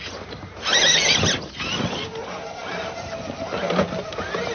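Element Enduro Ecto RC rock crawler's electric drive whining faintly as it crawls up steep rock, with short rising revs. A loud, high, wavering squeal cuts across about a second in.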